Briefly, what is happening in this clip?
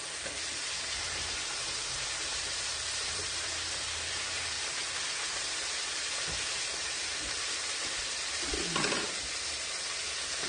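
Boneless meat sizzling steadily as it fries in two pans on an electric stove.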